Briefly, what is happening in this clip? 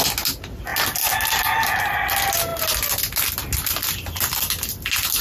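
Irregular crinkling and rustling of handled material, broken by sharp clicks.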